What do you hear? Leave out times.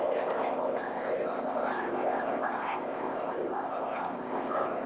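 A crowd of spectators chattering: many voices talking at once at a steady level, with no single voice standing out.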